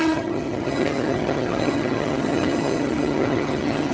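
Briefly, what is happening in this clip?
Former Eidan 3000 series electric train running at speed, heard from inside the driver's cab: steady running noise with a constant hum.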